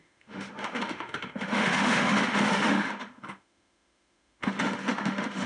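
Markers rattling and clattering as a hand rummages through them in a plastic 5-gallon bucket, loudest about two to three seconds in. The sound stops dead for about a second, then the rummaging rattle resumes.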